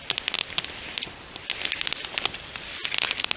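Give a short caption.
Small fire of split green western red cedar heartwood kindling crackling.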